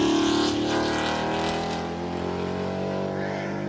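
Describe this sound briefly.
Road traffic passing.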